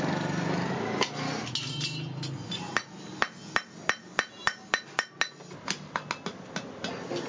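Wooden mallet beating sheet metal flat on a steel anvil: a quick run of sharp knocks, about three a second, starting about two and a half seconds in.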